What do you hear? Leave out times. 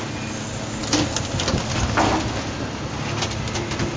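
Rear-loading garbage truck's engine running steadily at the kerb, with a few sharp knocks and clanks as a wire litter basket is handled at the hopper.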